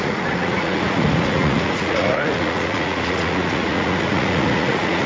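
Steady rushing wind noise on the microphone, with a low hum underneath and a faint voice briefly about two and a half seconds in.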